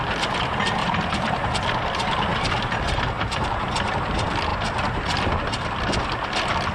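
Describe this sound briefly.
Miniature 15-inch gauge steam train, hauled by a 1920 Albert Barnes 4-4-2 locomotive, running along the track and heard from the front buffer: a steady rumble with rapid clicking of the wheels over the rails and joints.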